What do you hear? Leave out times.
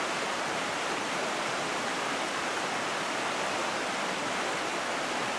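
Mountain river rushing over snow-capped boulders, a steady, loud rush of water.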